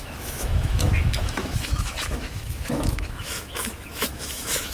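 Close-up eating sounds: wet smacking and chewing as meat is bitten and gnawed off a sauce-covered spicy rib, with many short lip smacks.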